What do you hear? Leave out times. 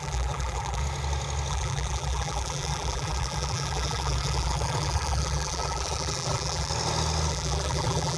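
Diesel locomotive's engine running with an even, low throb at slow speed, growing steadily louder as it approaches.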